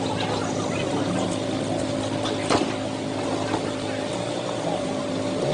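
A vehicle engine runs steadily under faint voices, with one sharp bang about two and a half seconds in.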